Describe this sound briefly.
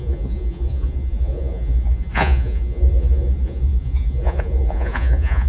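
Close-up eating sounds: wet chewing and soft clicks of fingers picking at food.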